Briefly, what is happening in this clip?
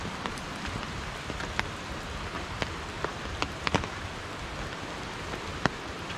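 Steady rain falling, with individual drops ticking sharply and irregularly close by.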